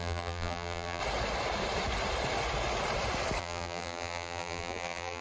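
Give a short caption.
Small creek splashing over rocks where it pours into a river, a steady rushing of water.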